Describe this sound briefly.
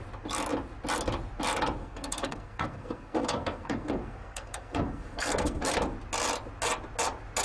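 Hand socket ratchet clicking in runs of rapid strokes with short pauses, as a 12 mm bracket bolt is loosened.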